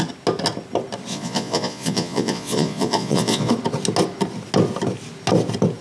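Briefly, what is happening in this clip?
Handling noise from wiring a plastic cooker control switch plate: stiff copper cable cores being bent and pushed into its terminals, with scattered clicks, taps and knocks of the plastic faceplate and wires, louder in a few clusters.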